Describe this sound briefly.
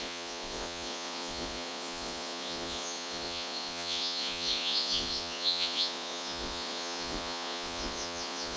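Forest ambience.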